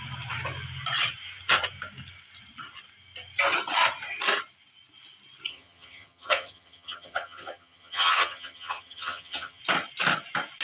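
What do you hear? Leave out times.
Metal spatula scraping and knocking against a metal karahi while stir-frying grated radish, in irregular clattering strokes.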